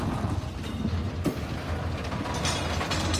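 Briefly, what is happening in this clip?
Loaded ballast hopper wagons of a freight train rolling past close by: steel wheels running on the rails with steady rumbling and the rattling and clanking of the wagons' running gear.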